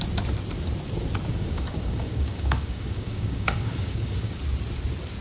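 Fingers typing on a Dell laptop's keyboard: irregular soft key clicks, several a second, with a sharper one about three and a half seconds in. Underneath is steady rain with a low rumble.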